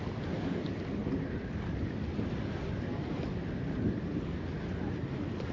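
Wind buffeting the microphone over a steady rush of water and surf.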